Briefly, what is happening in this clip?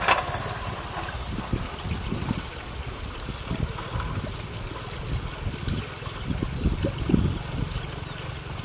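Wind buffeting the microphone: an irregular low rumble that surges and fades in gusts, with faint high chirps now and then.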